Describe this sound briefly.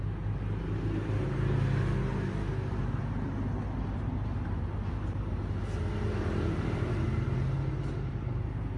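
Steady low mechanical hum.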